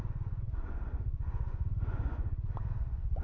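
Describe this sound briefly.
Motorcycle engine running under load, with a fast, even firing pulse throughout.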